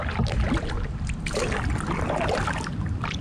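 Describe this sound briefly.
Canoe paddle strokes in the water.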